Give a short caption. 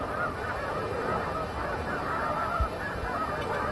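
A flock of honking birds calling over one another in a steady, continuous chorus.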